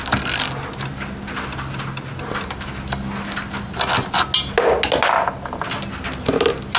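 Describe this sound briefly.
Steel head bolts and a socket ratchet clinking against metal as the cylinder head of a Kohler K301 cast-iron engine is unbolted and lifted off.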